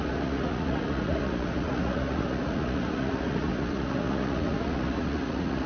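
Steady mechanical drone with a constant hum over a low rumble, and a short hiss near the end.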